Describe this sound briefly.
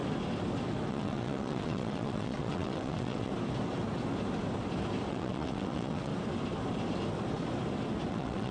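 Steady, loud rumble inside a jet airliner's cabin as it rolls along the runway: engine noise and wheel rumble heard from a window seat over the wing.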